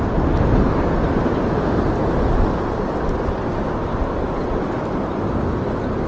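Steady rushing noise of wind on the microphone and sea surf, with a brief click near the end.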